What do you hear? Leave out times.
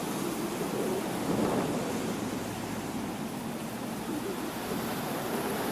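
Busy street traffic: cars passing close by on wet asphalt, a steady rumble of engines and tyre hiss that swells several times as vehicles go past.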